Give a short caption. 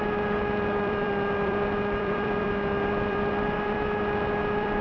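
Multistar Elite 2204 brushless motor driving a 6x3 Gemfan pusher propeller on an FPV flying wing, running at steady cruise throttle.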